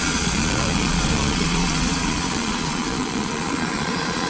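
Old three-phase electric motor running on a variable-frequency drive fed from single-phase 220 V: a steady mechanical hum. Its lowest hum drops away about halfway through.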